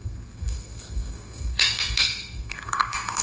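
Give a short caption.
Hollow red plastic toy ball being handled and pulled apart into two halves.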